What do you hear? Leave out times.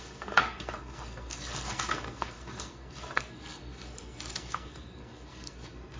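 Gloved hands mixing and spreading oiled, salted potato slices on a parchment-lined baking tray.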